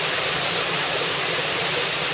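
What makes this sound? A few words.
machinery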